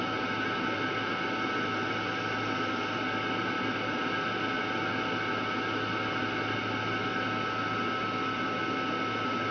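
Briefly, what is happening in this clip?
A mini laser machine and its fume extractor run steadily, giving a constant hum under several held whining tones while the machine works on an iPhone's back glass.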